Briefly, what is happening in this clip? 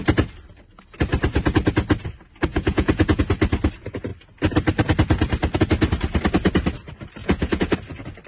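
A machine gun firing long automatic bursts.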